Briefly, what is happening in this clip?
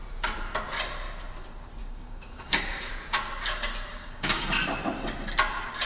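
Irregular small clicks, taps and scrapes, with brief rustling, of a pickup tool and gloved hands working a replacement crankshaft position sensor into its bore on a 6.0L V8 engine block, behind the exhaust manifold.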